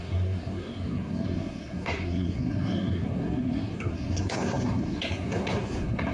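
Cooking oil being poured into a hot aluminium pot, with a faint low hum throughout. A sharp click comes about two seconds in, then a handful of sharper clicks and taps from about four and a half seconds in, the loudest of them first, as the oil bottle is handled and set aside.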